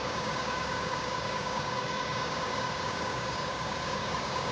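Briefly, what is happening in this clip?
Steady industrial machinery noise: a constant rushing hiss with an even humming tone, unchanged throughout.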